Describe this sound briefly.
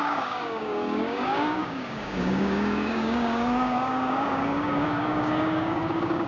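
Audi R8's V10 engine launching hard off the line under launch control.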